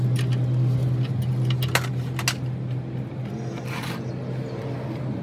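Metal tools and parts clinking as they are handled, with sharp clinks about two seconds in and again half a second later, over a steady low hum.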